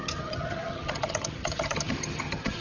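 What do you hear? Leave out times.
Hard plastic parts clicking and clattering as a DJI Pocket 2's mount adapter is fitted onto a plastic neck-mount frame.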